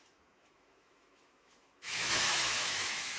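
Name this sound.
power tool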